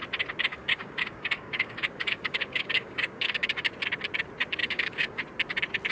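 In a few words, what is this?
grebe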